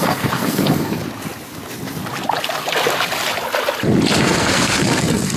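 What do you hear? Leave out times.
Wind buffeting the microphone over splashing water as a hooked pike fights at the surface.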